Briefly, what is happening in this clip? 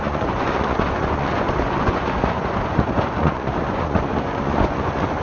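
1907 Itala car driving at speed: a steady, loud rumble from the car with wind buffeting the microphone.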